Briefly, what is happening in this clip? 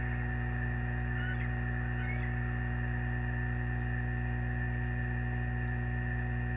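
Steady electrical hum made of several fixed tones, with a continuous high, pulsing insect trill over it, like crickets.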